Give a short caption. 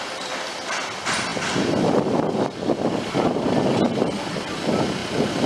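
Loud, uneven rushing noise of a car on the move, heard from inside the cabin: road and engine noise with wind on the microphone.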